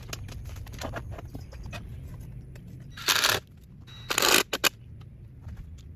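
Hand work on rebar and a wooden concrete form: small clicks and taps throughout, and two loud, short scrapes about a second apart in the middle, followed by a couple of sharp clicks.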